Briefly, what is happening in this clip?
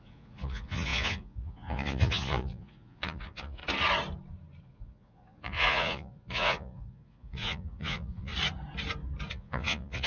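A stiff hand brush scrubbing back and forth over the greasy steel floor of a Lang 84 Deluxe smoker's cooking chamber, working softened grease and sludge loose to clear a clogged drain.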